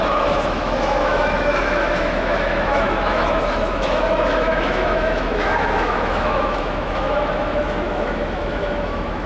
neoscenes: football fans in Kiel
Kiel, Germany